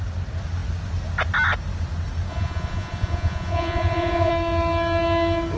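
Locomotive air horn sounding one held blast of about two seconds, starting about three and a half seconds in, its pitch sagging as it cuts off. A brief high chirp is heard about a second in, over a steady low rumble.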